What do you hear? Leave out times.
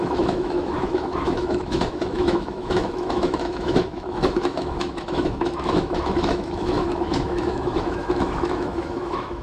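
Motor-driven meat grinder running steadily with a constant hum, crackling as it grinds raw chicken with its bones.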